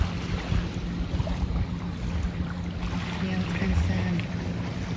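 Wind rumbling on the microphone, with a steady low hum underneath.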